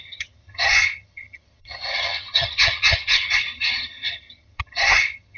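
Chimpanzee calling in short, breathy, panting bursts, repeated in quick runs. Three quick low thumps come about two and a half seconds in.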